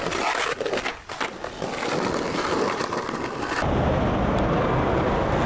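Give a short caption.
Skateboard wheels rolling over smooth concrete, a steady grinding rumble, with several sharp clacks of the board on the ground.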